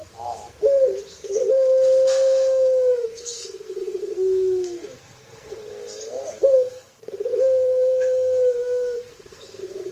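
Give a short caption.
Caged puter pelung, the long-cooing Indonesian strain of ringneck (Barbary) dove, cooing.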